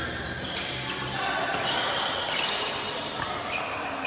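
A badminton rally: several sharp racket hits on the shuttlecock and shoes squeaking on the court floor, with a brief voice.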